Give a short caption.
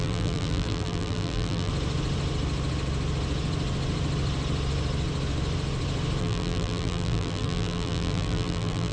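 Helicopter running steadily: a loud, even drone with a strong low hum that does not change.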